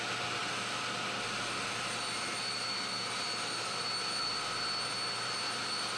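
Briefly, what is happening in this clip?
Table saw running steadily while hollow PVC corbels are pushed through the blade on a plywood sled to trim their edges.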